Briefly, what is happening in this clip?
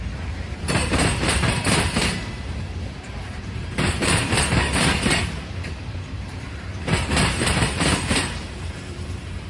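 Loaded covered hopper cars of a freight train rolling past at low speed, their wheels clattering over a railroad diamond crossing.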